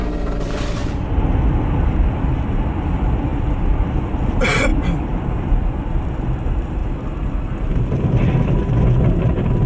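Car on the road: steady engine and road noise, with one sharp bang about four seconds in.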